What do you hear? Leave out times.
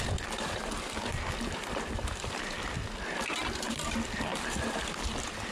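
Mountain bike rolling down a rough dirt singletrack: tyres on dirt and leaf litter, with irregular clicks, knocks and rattles from the bike jolting over bumps, and low thumps.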